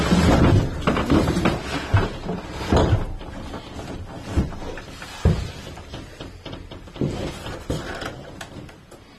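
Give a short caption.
Bumps, knocks and scraping of a small Whirlpool fridge being shoved and nudged into a tight wooden cabinet opening.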